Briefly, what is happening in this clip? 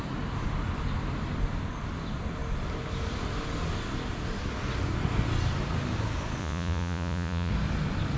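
Road traffic.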